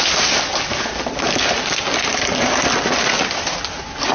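Cardboard and plastic packaging rustling and crinkling as hands unpack a boxed kit, with irregular small crackles and a sharper tap near the end.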